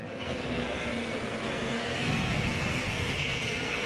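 Go-karts running laps on an indoor concrete track: a steady rush of kart noise, with tires squealing in the corners from about halfway through.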